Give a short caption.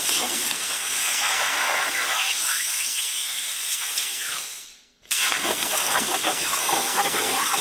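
Plasma torch of a Koike ShopPro CNC plasma table firing and cutting steel plate.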